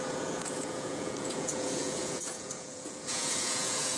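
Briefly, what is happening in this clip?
Automatic garment bagging machine running in a busy exhibition hall.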